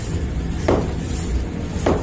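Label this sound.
hand pump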